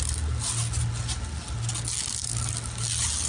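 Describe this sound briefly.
Long natural fingernails scratching a shopping bag in quick, irregular runs of strokes, over a steady low hum.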